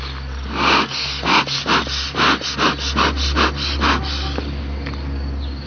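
A plastic sheet crinkling and rustling in short irregular crackles as it is peeled back off the top bars of a beehive. After about four and a half seconds it stops, leaving a steady low hum from the uncovered honeybee colony.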